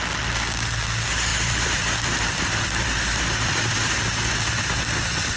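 Ground fountain firework spraying sparks with a steady hiss.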